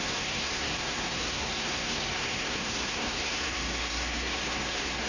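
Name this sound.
rain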